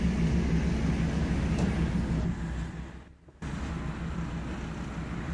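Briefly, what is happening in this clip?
A vehicle engine running steadily close by, a low even hum.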